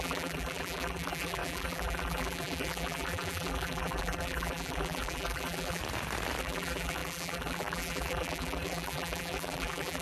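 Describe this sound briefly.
Steady rain falling, with many sharp taps of single drops heard over the constant hiss.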